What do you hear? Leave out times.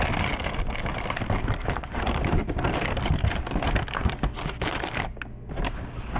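A cereal box's plastic inner bag crinkling and rustling as the box is handled and tipped, with dry cereal pieces rattling out into a glass bowl.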